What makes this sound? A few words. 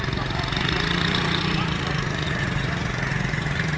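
motorcycle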